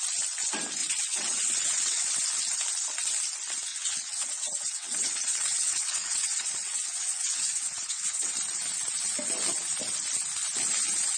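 Chopped shallots and garlic sizzling in hot sesame oil in a wok: a steady frying hiss.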